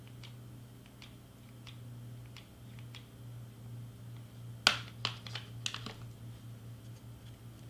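Light clicks and handling taps as a hot glue gun and a cardstock piece are worked, then a sharp plastic clack a little over four and a half seconds in, followed by a few smaller knocks, as the glue gun is set back in its stand. A low steady hum runs underneath.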